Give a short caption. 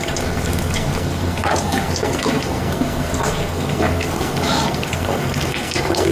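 Water dripping and splashing from boiled mugwort as it is lifted out of a pot of hot water with long chopsticks and dropped into a bamboo colander, with a few light clicks and taps of the chopsticks.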